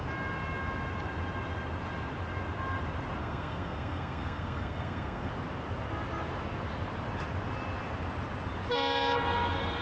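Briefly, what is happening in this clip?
Diesel passenger locomotive approaching slowly with a steady low engine rumble.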